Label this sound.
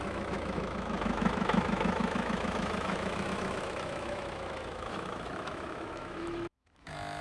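crossing horn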